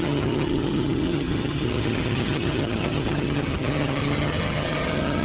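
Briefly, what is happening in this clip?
Aprilia Tuono V4 1100's V4 engine, on a Gabro Stage 3 tune, pulling hard under riding load.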